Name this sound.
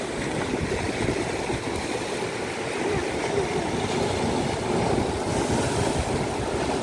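ocean waves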